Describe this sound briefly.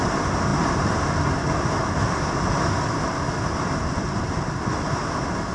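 Steady, dense rumble of motorcycle engines running, mixed with a constant hiss, without any distinct single pass-by.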